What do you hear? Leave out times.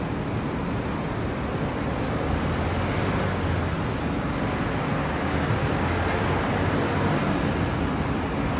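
Steady city traffic noise, a constant low hum of passing vehicles.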